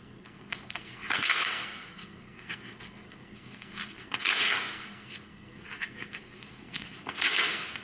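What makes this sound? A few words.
magazine pages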